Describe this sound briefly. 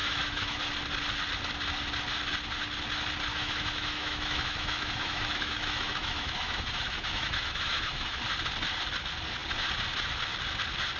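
Wind rushing over a motorcycle-mounted camera at motorway speed, a steady loud hiss, with the sport motorcycle's engine droning steadily underneath.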